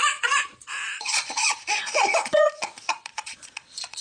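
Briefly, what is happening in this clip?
A baby laughing in repeated fits of belly laughs, with short pauses between them.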